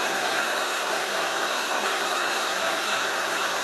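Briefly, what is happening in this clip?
Band saw running and cutting metal flat bar into strips.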